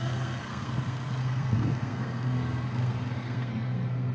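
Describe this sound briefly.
24-volt Minn Kota Ulterra bow-mount trolling motor running out of the water, its electric motor humming steadily as the propeller spins in the air.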